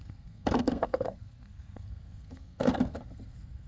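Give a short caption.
Small green apples dropping by hand into a woven bamboo basket.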